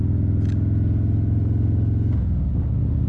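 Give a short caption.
Harley-Davidson touring motorcycle's V-twin engine and exhaust running steadily under way, heard from the saddle. The low note dips and climbs again several times with throttle and gear changes.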